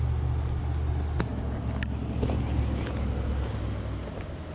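A vehicle engine running with a low, steady rumble that fades out about four seconds in, with a few sharp clicks over it.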